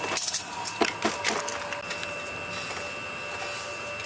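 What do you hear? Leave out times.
Knocks and clatter of heavy dinosaur skeleton replica pieces and the metal frame being handled and fitted together, in several short clusters.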